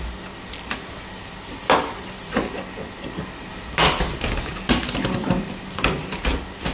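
Scattered sharp clicks and rubbery snaps from a latex balloon being worked off the neck of a plastic bottle and handled. The loudest snap comes about three and a half seconds in.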